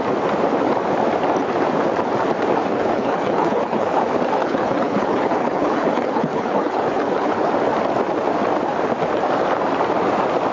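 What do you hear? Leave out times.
Steady roar of fast-moving, churning river water from a flood surge, unbroken and even in level.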